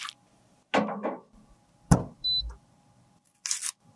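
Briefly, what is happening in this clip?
Close-up handling of makeup products.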